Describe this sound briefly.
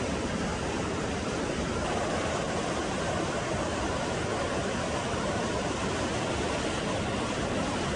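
Whitewater of a waterfall rushing through a narrow rock gorge.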